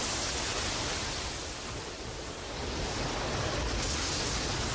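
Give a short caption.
Rough, stormy sea with large waves breaking on a shore: a continuous rush of surf.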